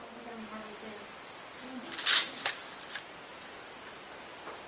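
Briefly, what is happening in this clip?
Mostly near silence while cardstock triangles are handled on the worktable.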